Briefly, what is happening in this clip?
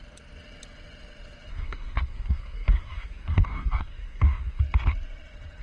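Outboard motor running slowly at trolling speed, a steady low hum.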